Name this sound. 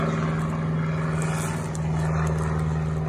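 motor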